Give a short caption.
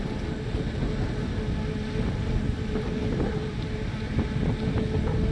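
Wind rushing over the microphone of a camera on a moving bicycle, with the rumble of tyres on the paved trail and a steady hum throughout.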